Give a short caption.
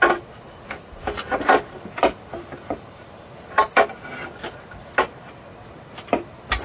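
Bamboo poles knocking and clacking as they are fitted into the posts of a bamboo bed frame.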